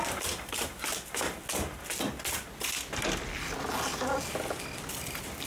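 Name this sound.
footsteps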